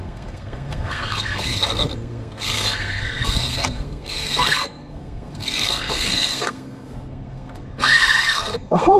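Penn Pursuit III spinning reel being cranked to retrieve line, its gears whirring in six short bursts of reeling with brief pauses between.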